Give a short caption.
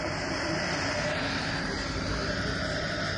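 Steady radio hiss from a handheld amateur transceiver tuned to the ISS downlink on 145.800 MHz, in a gap between the crew's voice transmissions.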